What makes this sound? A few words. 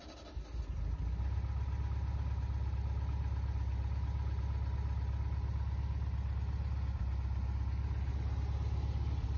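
car engine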